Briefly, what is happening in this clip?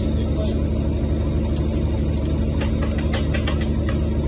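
A fishing boat's engine running steadily, a constant low drone with a fine even pulse.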